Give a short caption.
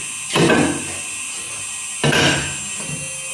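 RC hydraulic excavator's hydraulics working as the arm and bucket move: a series of short mechanical bursts, each starting suddenly and quickly fading.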